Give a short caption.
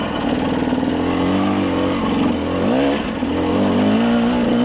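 Enduro motorcycle engine being ridden hard, revving up and dropping back again and again as the throttle is opened and closed.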